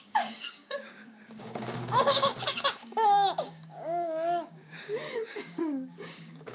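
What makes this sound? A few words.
baby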